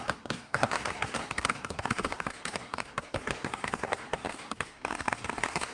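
Firecrackers crackling in a dense, irregular run of sharp cracks, several a second.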